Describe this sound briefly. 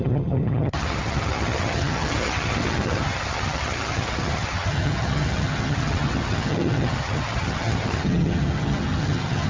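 Heavy rain falling steadily, with low thunder rumbles.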